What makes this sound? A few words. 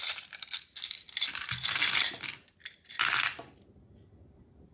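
pouring candy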